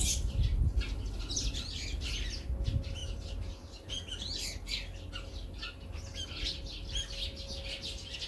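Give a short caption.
Eurasian tree sparrows chirping: scattered chirps.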